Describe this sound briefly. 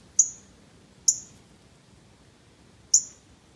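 A small animal giving sharp, very high chip calls, six in all at uneven intervals, each one brief with a quick falling tail.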